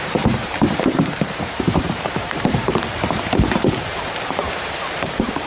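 Rain pattering on leaves and reeds: a steady hiss with many irregular drop taps.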